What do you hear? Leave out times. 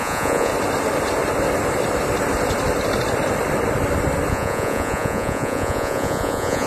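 Çukurova JMAC 888 backhoe loader's diesel engine running under hydraulic load as the backhoe arm digs soil.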